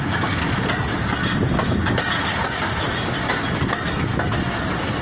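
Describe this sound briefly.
Moving passenger train heard from an open coach doorway: a steady loud rumble of steel wheels on the rails, with many short clicks as the wheels run over the track.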